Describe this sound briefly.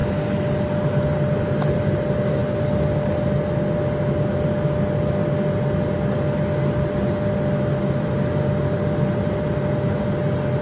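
The departing high-speed train's sound dies away in the first moment, leaving a steady machine hum with one constant mid-pitched whine that does not change.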